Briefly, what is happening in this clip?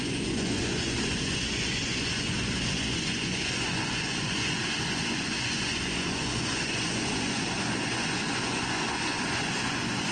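Airplane engines running loudly and steadily, a continuous roar with a low hum of steady tones beneath it.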